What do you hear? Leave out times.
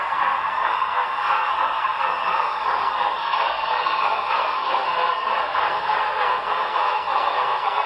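HO scale model steam locomotive and passenger cars running past on the layout track, a steady hiss-like rolling noise with a faint rapid clatter.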